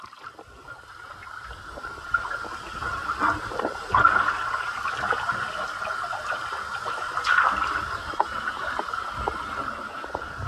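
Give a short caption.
Muffled underwater rumble and sloshing from a camera submerged in water, with scattered sharp knocks.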